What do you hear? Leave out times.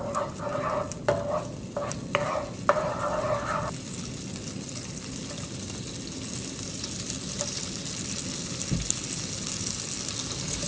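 Food frying in a pan with mayonnaise as the fat: a steady sizzle from ham and cherry tomatoes, later lettuce being stir-fried with a wooden spatula.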